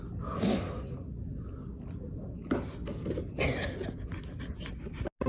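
Soft rustling of paper and a cardboard box being handled, with quiet breathing and one sharp click about two and a half seconds in. Just before the end, an acoustic guitar tune starts.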